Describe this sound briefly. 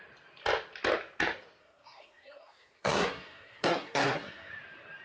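Aerial fireworks shells bursting: about ten sharp, loud bangs in irregular groups of two or three, each trailing off in an echo.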